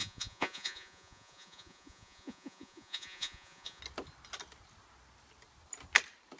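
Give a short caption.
Scattered clinks and clicks from a swing set's metal chains and trapeze-bar hardware as a child climbs onto the bar and hangs upside down from it.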